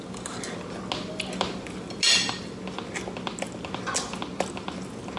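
Eating sounds: soft chewing and small clicks of a fork against a plate. About two seconds in comes one short, sharp, loud squeak, like the fork scraping the plate.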